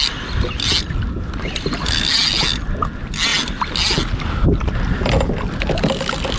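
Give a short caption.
A spinning fishing reel working against a hooked fish, its drag and gears running in short spells of mechanical buzzing. A few sharp knocks come in between.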